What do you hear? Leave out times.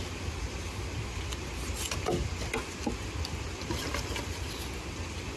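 Sharp knocks of hard objects striking, about six in all.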